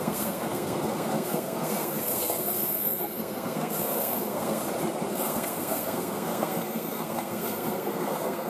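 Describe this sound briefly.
A KAI diesel locomotive hauling a passenger train passes close by.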